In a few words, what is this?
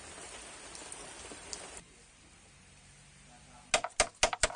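hammer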